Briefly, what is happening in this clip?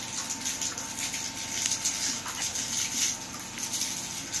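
Plastic wrapper on a hard candy crinkling as it is handled and unwrapped: a run of small, irregular crackles.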